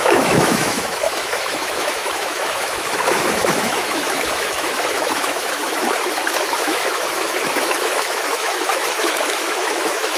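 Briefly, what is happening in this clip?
Water rushing and gurgling through a breached beaver dam in a shallow reed-lined channel, a steady stream noise.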